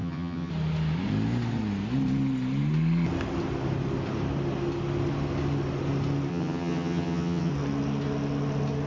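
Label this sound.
car engine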